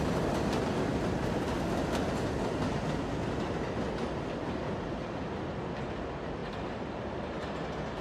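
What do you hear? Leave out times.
New York City subway train pulling away on the far track of an elevated station.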